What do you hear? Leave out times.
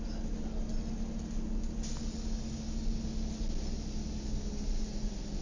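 Cabin noise of a 2007 Gillig Advantage bus under way.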